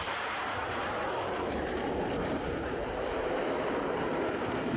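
MiG-29 fighter jet flying a low, fast pass, its two jet engines making a loud, steady rushing noise.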